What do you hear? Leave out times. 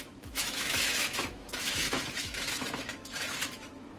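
Aluminium foil crinkling and crackling as a sheet is laid over a baking sheet and crimped down by hand, in a run of irregular rustles and sharp little crackles.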